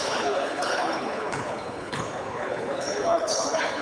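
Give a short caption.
Live basketball play in an echoing gymnasium: a basketball dribbling and bouncing on the hardwood floor with many short knocks, under steady shouting from players and onlookers.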